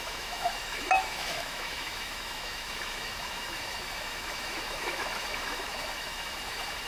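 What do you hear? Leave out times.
Stream flowing steadily.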